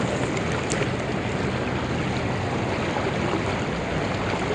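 Fast-flowing creek water rushing steadily, with a faint click about half a second in.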